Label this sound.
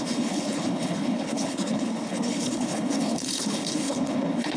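spray can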